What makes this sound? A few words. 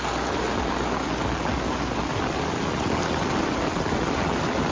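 rain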